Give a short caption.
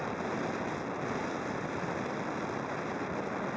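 Steady rushing noise of airflow and motor picked up by a camera riding on a model airplane in flight, an even hiss with no clear tone.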